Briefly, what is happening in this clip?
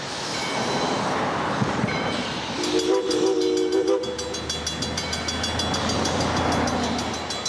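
Doubleheaded Mikado (2-8-2) steam locomotives starting a passenger train.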